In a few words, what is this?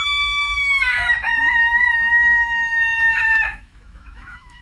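chicken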